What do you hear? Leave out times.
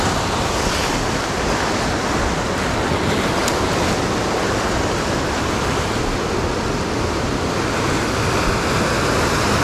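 Sea surf washing and breaking against rocks, a steady rushing wash of waves, with wind buffeting the microphone.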